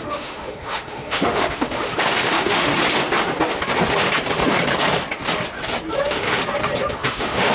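Rustling, crinkling and scraping of a sheet of self-adhesive wallpaper being handled and smoothed onto a wall: a run of short noises, loudest about two and a half seconds in.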